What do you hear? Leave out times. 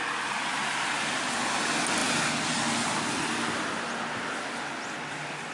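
A vehicle passing on the road.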